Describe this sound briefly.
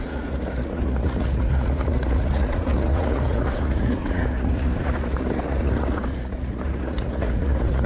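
Mountain bike riding fast down a dirt trail: wind rushes over the camera microphone, the tyres rumble on the dirt, and the bike rattles and clicks over bumps.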